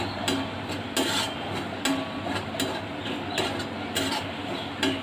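Metal spatula scraping and tapping against an aluminium kadai in repeated, irregular strokes, about one or two a second, while it stirs semolina that is dry-roasting over the flame.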